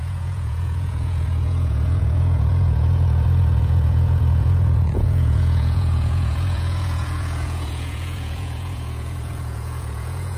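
Suzuki GSX650F inline-four engine idling steadily. It grows louder for a few seconds and then eases off, with a brief knock about four and a half seconds in.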